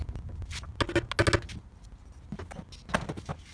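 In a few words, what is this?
metal parts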